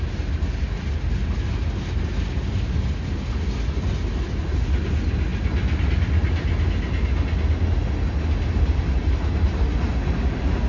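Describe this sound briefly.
Norfolk Southern freight trains passing close by: a steady deep rumble from the diesel locomotives and the rolling cars, with wheels clacking over the rails.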